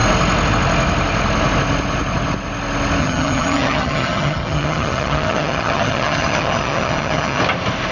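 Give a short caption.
John Deere 310J backhoe's 4045DT four-cylinder turbo-diesel running, with a high whine whose pitch drops and rises several times.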